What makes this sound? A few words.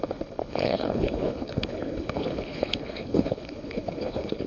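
footsteps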